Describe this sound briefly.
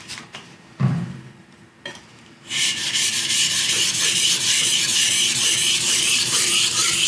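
A few light taps and knocks.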